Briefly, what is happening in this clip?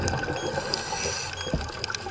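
Underwater sound through a camera housing.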